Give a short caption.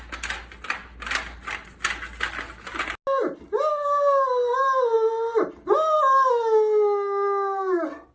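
Great Dane howling.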